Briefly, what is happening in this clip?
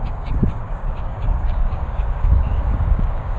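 A Doberman and a Bichon Frise playing over a steady low rumble.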